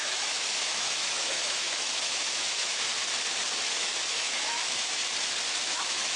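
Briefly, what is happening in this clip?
A column of water falling into a shallow pool, a steady splashing hiss.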